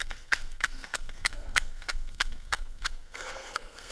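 Running footsteps in sandals slapping on a paved road, a quick even beat of about four steps a second.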